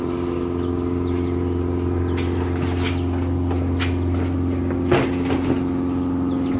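A steady, unchanging mechanical hum, with scattered faint bird chirps and a few small clicks over it.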